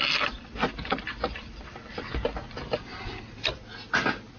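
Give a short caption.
Scattered light clicks and taps of small screws being fitted by hand into an aluminium speed-sensor housing on an ATV engine case.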